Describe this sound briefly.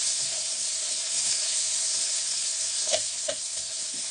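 Chopped onions and cashews sizzling in hot oil in a non-stick frying pan while a wooden spatula stirs them, the onions sautéing until soft.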